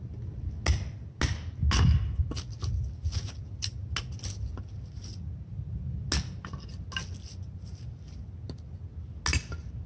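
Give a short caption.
Hatchet splitting kiln-dried pallet board into kindling: a long run of sharp, irregular wooden knocks and cracks, now and then two close together.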